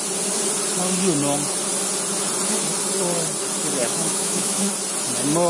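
Honey bees buzzing steadily around their open comb. Several individual buzzes come close and rise and fall in pitch.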